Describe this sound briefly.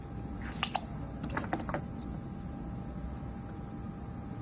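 Desoldering at a circuit board: irregular light clicks and taps of tools on the board and its parts over a steady low hum.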